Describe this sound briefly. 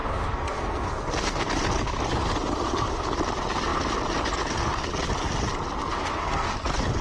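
Wind rushing over the microphone and tyre noise from an electric scooter riding along a road at speed: a steady, unbroken noise with a heavy low buffeting.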